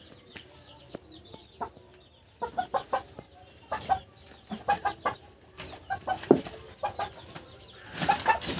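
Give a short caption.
Chickens clucking.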